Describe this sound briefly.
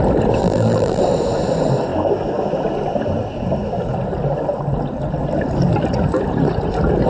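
Scuba regulator breathing underwater.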